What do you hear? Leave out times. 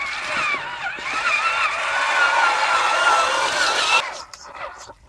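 Traxxas Summit RC monster truck's electric motor and geared drivetrain whining, the pitch rising and falling with the throttle as it crawls through a shallow creek.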